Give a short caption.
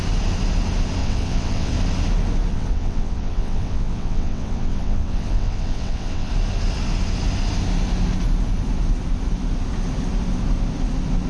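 Ashok Leyland bus's diesel engine running steadily under way, heard loud from inside the driver's cab.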